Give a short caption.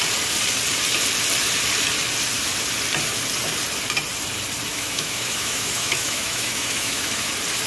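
Purslane and Chinese sausage stir-frying in oil in a nonstick skillet.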